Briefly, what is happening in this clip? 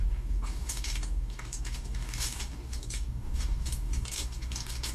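Crinkling and clicking of plastic card holders and sleeves being handled.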